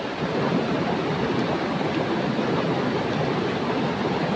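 Steady rush of a shallow, rocky stream flowing over stones.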